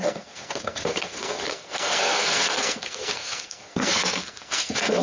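Crumpled newspaper packing rustling and crinkling as it is pulled out of a box by hand. There are irregular crackles, a denser rustle for about a second near the middle, and a sharp rustle about four seconds in.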